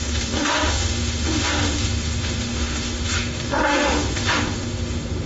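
Metal spatula scraping across the Blackstone griddle's steel cooktop, lifting smash burgers off, with faint sizzling of the patties. A few short scrapes, the loudest about three and a half seconds in.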